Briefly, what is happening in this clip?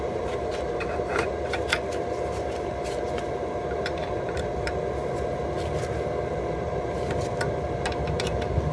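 Scattered small metallic clicks of an Allen key tightening a scooter's brake caliper mount bolts, over a faint steady whine.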